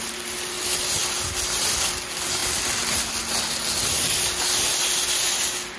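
Tissue paper rustling and crinkling as hands handle it, loudest about three and a half seconds in. A dull thump comes near the end.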